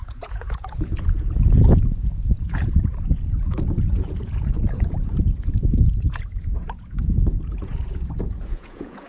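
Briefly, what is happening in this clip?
Paddle strokes in a wooden canoe: water splashing and dripping off the blade.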